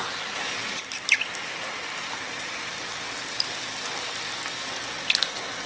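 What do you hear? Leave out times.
Small aluminium pot of beef broth simmering over a miniature stove: a steady sizzling bubble. A few light clicks and knocks come through from handling the pot lid and a small seasoning jar.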